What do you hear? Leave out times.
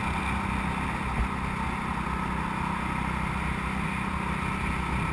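Go-kart engine running at speed, heard close from on board.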